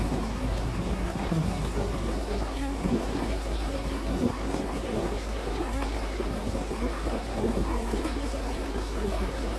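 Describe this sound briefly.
Small sole fish frying in hot coconut oil in a pan: a steady sizzle with scattered small crackles and pops.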